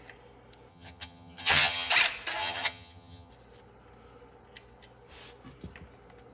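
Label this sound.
power tool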